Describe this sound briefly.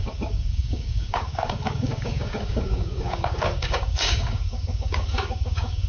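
Cordless impact driver hammering in short bursts, run in clusters as it undoes the bolts on an air compressor's pump and motor. Chickens cluck in the background.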